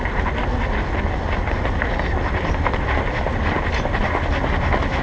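Steady low rumble and rustle from a body-worn action camera jostled by walking, with a few faint light clicks scattered through.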